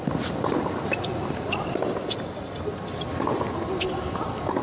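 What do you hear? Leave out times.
Tennis rallies on a hard court.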